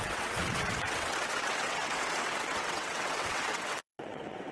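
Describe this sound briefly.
Heavy rain falling on a paved road and puddles: a loud, steady hiss.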